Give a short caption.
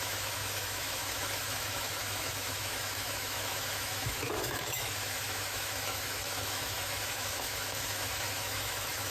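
Chopped vegetables frying in a non-stick pan, a steady gentle sizzle.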